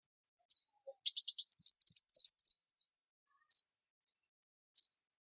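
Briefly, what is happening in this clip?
Male ruby-cheeked sunbird singing.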